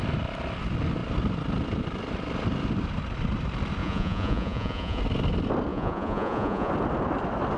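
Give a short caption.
Yamaha 250 dirt bike engine running as the bike is ridden, the revs rising and falling, with rumbling wind noise on the onboard microphone.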